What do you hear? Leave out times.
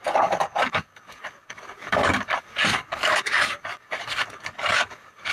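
Scattered light clicks, knocks and scrapes of kitchen utensils being handled during cooking.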